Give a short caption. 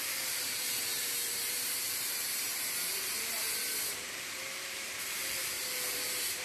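Steady mechanical hiss and whirr of running machinery, with a faint hum that wavers slowly in pitch throughout.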